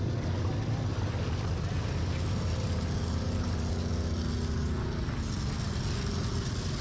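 A side-by-side UTV's engine running steadily as it wades through deep muddy water, with water churning and sloshing along its side.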